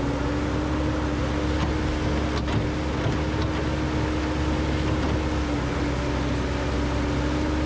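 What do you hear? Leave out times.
Caterpillar 312 hydraulic excavator running steadily while it digs, its diesel engine giving a constant hum with a steady pitched note. A few short sharp clicks and knocks stand out over it.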